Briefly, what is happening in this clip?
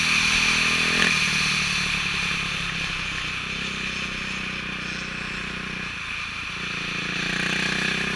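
Motorcycle engine heard from the bike itself as it rides an ice track.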